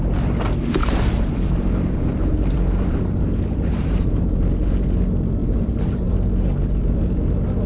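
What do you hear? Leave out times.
A motorboat's engine running steadily.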